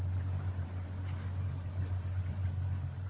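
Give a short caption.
Outboard motor of a Jeanneau NC795 cabin boat running steadily under way: a constant low drone with a hiss of rushing water over it.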